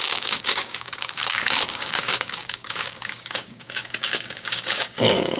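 A foil ration packet of crisp bread crinkling and tearing as it is pulled open and the cracker drawn out. The crackling is densest in the first couple of seconds and thins out towards the end.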